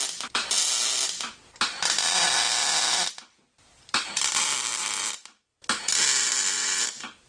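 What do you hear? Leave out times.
Wire-feed welder welding steel-tube chassis cross members in short runs.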